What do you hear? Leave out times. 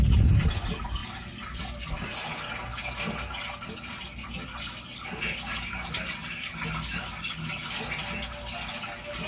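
Home aquarium's air stone bubbling, a steady wash of bubbling, trickling water.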